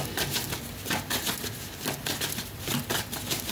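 Tarot cards being handled and shuffled by hand: faint, irregular card flicks and taps, two or three a second.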